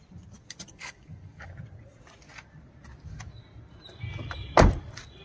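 A car's rear door being shut: a few light clicks and knocks of handling, then one solid thud about four and a half seconds in.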